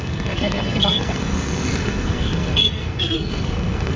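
Steady low rumble of a Tempo Traveller minibus's engine and the surrounding road traffic, heard from inside the cabin through an open door. A few brief high beeps sound over it.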